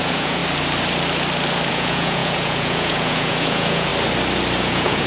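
Shallow river rapids rushing and churning around wooden boats, with a steady low engine hum from the boats underneath.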